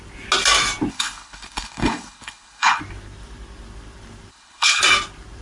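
Metal ladle clinking against a stainless steel pot as liquid is scooped out and spooned over rusks in a glass dish: several sharp separate clinks, with a quick pair about four and a half seconds in.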